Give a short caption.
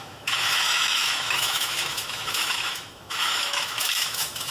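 Crisp deep-fried seva (rice- and gram-flour noodle strands) being crushed and broken by hand in a bowl.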